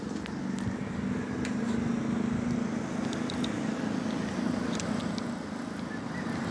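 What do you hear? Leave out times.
Road traffic below: a steady wash of noise.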